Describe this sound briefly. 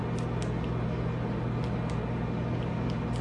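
Microwave oven running: a steady low electrical hum with a few faint clicks.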